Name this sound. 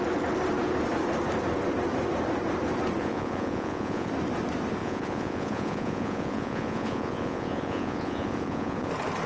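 tractor engine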